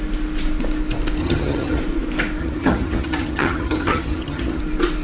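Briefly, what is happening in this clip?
Computer keyboard keys clicking at irregular intervals, with a faint steady hum underneath.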